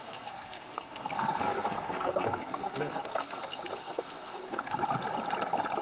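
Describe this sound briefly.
Scuba diver's breathing heard underwater.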